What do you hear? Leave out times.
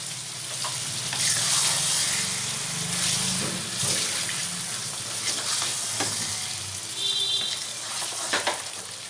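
Wooden spatula stirring and scraping a thick potato-and-masala gravy in a nonstick pan over the gas flame, with a soft sizzle underneath.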